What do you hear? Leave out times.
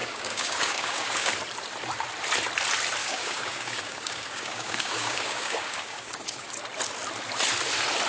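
Choppy sea water splashing and rushing against the hull of a kayak under way, rising and falling in loudness, with some wind on the microphone.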